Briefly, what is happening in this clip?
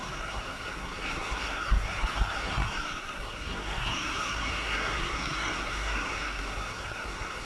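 Motorbike engine running steadily while riding, with a fluctuating low wind rumble on the microphone.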